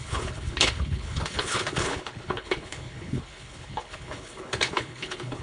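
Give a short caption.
Thin aluminum cake-pan sheet crinkling as it is bent and pressed by hand over the overlapped sheets.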